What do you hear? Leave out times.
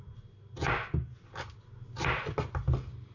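Chef's knife cutting through raw sweet potatoes and knocking on a wooden cutting board.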